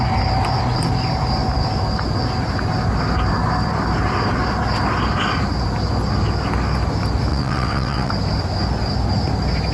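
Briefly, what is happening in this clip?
Crickets chirping in a steady, even high trill.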